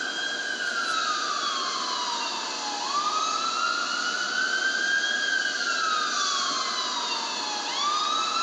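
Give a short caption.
Ambulance siren on a slow wail.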